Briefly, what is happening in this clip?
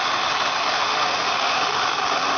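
Small electric motor and gear train of a battery-operated Rocky the Beer Man bartender toy running steadily, whirring and rattling as the figure lifts and lowers its glass.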